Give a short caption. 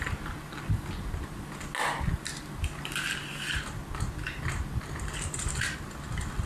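Beyblade spinning tops launched into a plastic Tupperware box and spinning there: a faint whir with scattered sharp clacks as the tops strike each other and the box walls.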